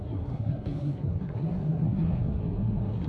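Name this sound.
engine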